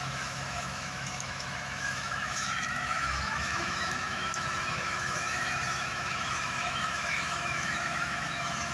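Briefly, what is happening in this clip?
New Holland diesel tractor engines running steadily under heavy load, pulling a loaded sugarcane trolley.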